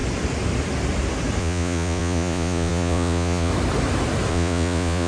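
Steady rushing of river water pouring over a low weir.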